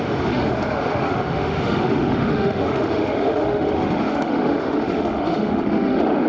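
Vickers VC-10's four rear-mounted Rolls-Royce Conway jet engines running as the aircraft moves on the runway: a steady, loud engine noise with a faint steady whine.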